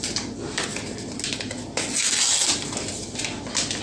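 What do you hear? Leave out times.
Crinkling and tearing of small paper packets of baking powder and vanilla as they are opened and emptied over a bowl of flour.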